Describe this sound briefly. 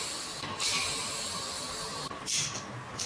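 Clear plastic magnetic fidget slider with ball-bearing pushers being slid and snapped by hand: irregular sharp plastic clicks and clacks, some much louder than others.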